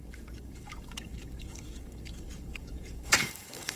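A faint low hum with scattered soft ticks, then a single sharp crack a little over three seconds in. After it comes the light crackle of a wood fire burning among heated stones, with a stick worked into the fire.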